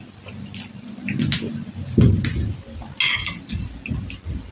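A metal spoon clinking and scraping on a plate while scooping food, with a sharp clink about three seconds in.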